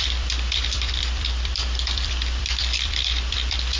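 Computer keyboard being typed on, quick irregular keystrokes in runs with a sparser stretch in the middle, over a faint steady low hum.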